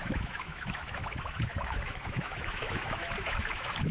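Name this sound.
wind and water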